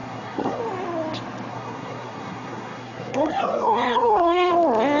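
Hungry cat meowing twice: a short meow about half a second in, then a long, drawn-out meow with a wavering pitch starting about three seconds in.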